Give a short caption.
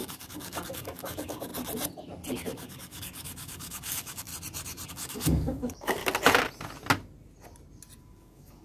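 Hand sanding a small steel spring from a rusty wire cutter with a scrap of sandpaper: fast back-and-forth rubbing strokes.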